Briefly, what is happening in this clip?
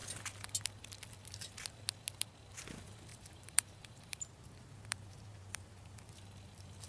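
Gray squirrel feeding on birdseed in a plastic tray.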